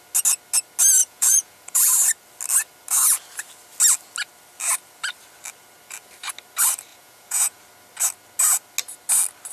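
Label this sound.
predator call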